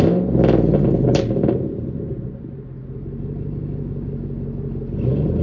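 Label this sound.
truck exhaust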